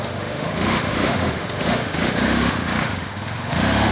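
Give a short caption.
A four-wheel ATV engine running and revving unevenly as the machine climbs over rocks and rough ground, its rumble rising and falling.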